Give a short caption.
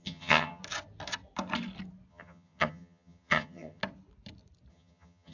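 Grooming scissors snipping through a Newfoundland's foot hair: a run of sharp clicks, coming quickly in places.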